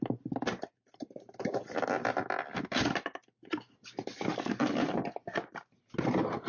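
Cardboard box being handled and opened: the flaps and lid scrape, rub and knock in several irregular bursts with short quiet gaps between.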